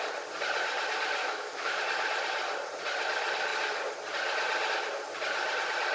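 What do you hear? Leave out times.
Airless paint sprayer gun spraying paint onto a wall.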